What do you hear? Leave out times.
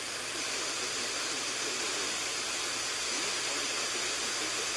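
Steady static hiss from a weather alert radio's speaker, receiving a marginal NOAA Weather Radio signal with no voice coming through.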